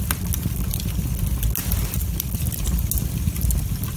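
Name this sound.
wood fire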